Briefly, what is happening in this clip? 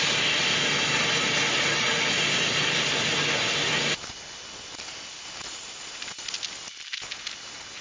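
Bead-blasting gun of a Cyclone E100 LTC bench-top blast cabinet spraying fine bead media onto aluminium.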